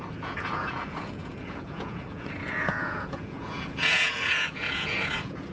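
Seabirds calling with harsh, rasping cries, weaker at first and then two louder calls about three and a half and four and a half seconds in.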